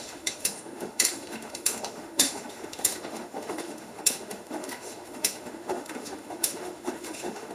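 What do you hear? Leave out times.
Beko WMB81445L front-loading washing machine drum turning during the wash stage of a cotton 40°C cycle, with the wet load tumbling and sloshing.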